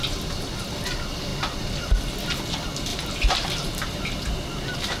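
Water dripping from a bamboo sticky-rice steamer basket of freshly rinsed purple sticky rice, as small scattered drips over a steady noise, with two dull thumps about two and three and a half seconds in.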